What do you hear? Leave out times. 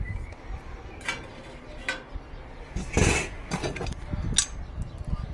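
Copper still parts clinking and knocking as they are handled.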